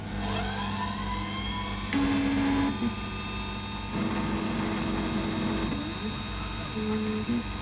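Emco Compact 5 CNC lathe spindle starting up: a click, then a motor whine that rises in pitch for about two seconds and settles into a steady run. Over the spindle, the axis stepper motors' tones start, stop and change pitch several times as the carriage moves.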